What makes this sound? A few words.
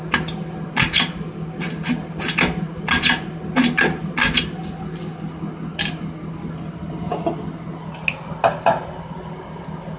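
sink stopper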